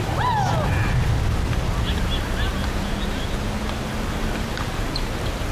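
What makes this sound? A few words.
softball bat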